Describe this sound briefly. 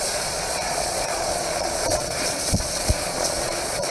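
KYSON 2000 W fiber laser cutting 16-gauge stainless sheet, with a steady hiss as the head runs the cut.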